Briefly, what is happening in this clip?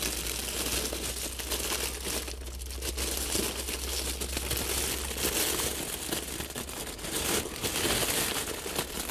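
A plastic takeout bag and its paper contents crinkling and rustling steadily as they are handled and opened, over a low steady hum.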